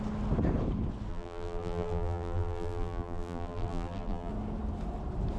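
Strong wind buffeting the microphone, a loud rumble with a steady low hum underneath.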